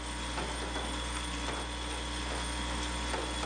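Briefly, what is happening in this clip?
Vibratory parts feeder for a centerless grinder running: a steady electric hum under a constant clatter of steel pins rattling across its vibrating tray.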